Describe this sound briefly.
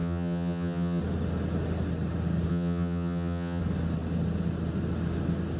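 Cabin drone of a de Havilland Canada DHC-6-300 Twin Otter in cruise: its two Pratt & Whitney PT6A turboprop engines and propellers make a steady, loud hum.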